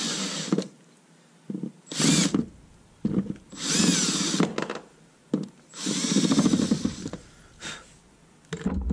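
Cordless drill with a step bit cutting into a plastic boat hull in four bursts of a second or two each, the motor whine rising and falling with the trigger, then a couple of short blips near the end. It is enlarging a misplaced outlet hole for a bilge pump fitting.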